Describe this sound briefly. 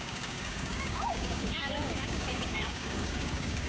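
Steady low engine rumble of the vehicle hauling a covered hay wagon, with brief voices and short calls from the riders over it.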